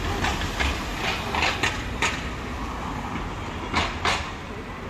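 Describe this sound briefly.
Busy city street background.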